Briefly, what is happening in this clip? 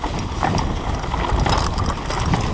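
Mountain bike descending a dry dirt trail, heard from a camera riding with the bike: rolling tyre noise on loose dirt, rattles and knocks from bumps, and rushing wind on the microphone.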